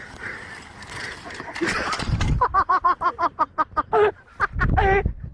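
A person's high-pitched voice in a rapid run of short bursts, about seven a second, then a longer wavering cry near the end. A loud rush of noise comes just before the bursts, about halfway in.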